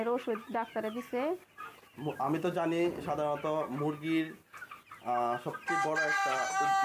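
Young Sonali chickens clucking and calling in a series of short calls, with one long drawn-out call near the end.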